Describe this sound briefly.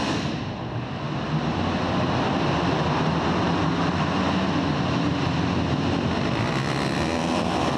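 A pack of flat track racing motorcycles racing laps around a dirt oval, many engines running loud at once.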